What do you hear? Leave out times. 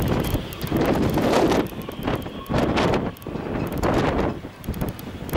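Gusty wind blowing across the microphone: an uneven low rumble that swells and drops irregularly.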